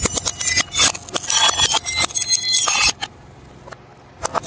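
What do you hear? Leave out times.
Brittle painted plates cracking and snapping under a car tyre as a rapid, crackling run of sharp clicks.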